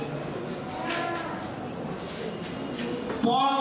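A man's voice through a microphone and PA system over the hum of a hall. Near the end a loud, drawn-out vowel starts suddenly and is held.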